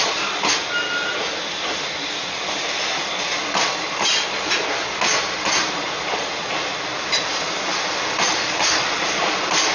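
Container flatcars of a long freight train rolling past, their steel wheels clacking over the rail joints, the clicks coming in pairs about half a second apart as each bogie's two axles cross, over a steady rolling rush.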